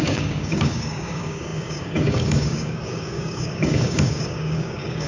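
Desktop soldering robot's motion axes moving the soldering iron and solder feeder from joint to joint: several short mechanical whirs with sharp clicks over a steady low hum.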